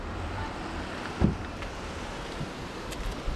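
Steady outdoor noise with wind buffeting the microphone, and one dull thump about a second in.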